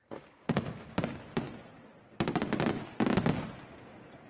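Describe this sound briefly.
Aerial firework shells bursting one after another in a fast barrage, sharp bangs each trailing off in a long echo.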